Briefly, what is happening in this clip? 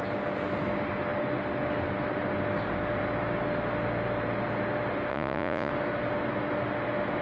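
Induction billet heating line running: a steady, loud industrial hum with two held tones over a constant wash of noise.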